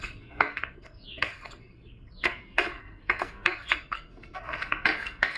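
A spoon scraping and knocking inside a mixer-grinder jar as blended rice flour and papaya is emptied into a bowl: a quick, irregular run of clinks and scrapes.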